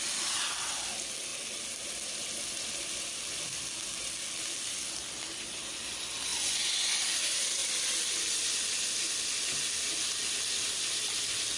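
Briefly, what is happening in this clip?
Raw steaks sizzling in hot oil in a cast-iron skillet.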